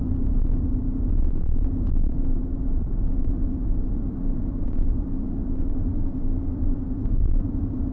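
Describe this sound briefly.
Steady road and engine noise inside a moving car's cabin: a loud, constant low rumble with an even hum.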